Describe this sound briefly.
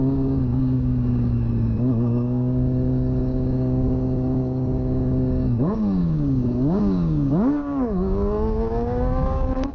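Honda CBR sport bike engine revving in quick, sharp throttle blips.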